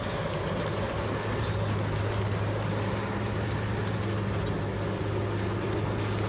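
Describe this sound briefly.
A heavy wood-processing machine running steadily, its engine a constant low hum, with crackling and crunching of wood being shredded.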